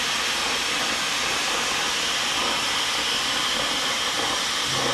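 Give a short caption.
Plasma torch on a CNC plasma table hissing steadily as it cuts through sheet metal, with a low hum that starts and stops several times.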